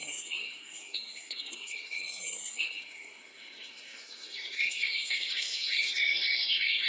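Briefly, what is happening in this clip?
Several small birds chirping in quick, dense bursts of short high notes.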